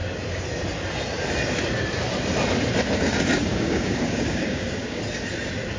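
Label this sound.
freight train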